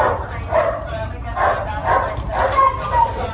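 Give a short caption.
A dog vocalizing over and over, a mix of drawn-out pitched whines and short sharp yips.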